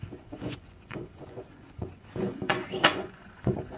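A fabric watch strap being worked loose from its metal loop and pulled through the watch case: faint rustling of the fabric with scattered small clicks and scrapes, the sharpest few about two and a half seconds in.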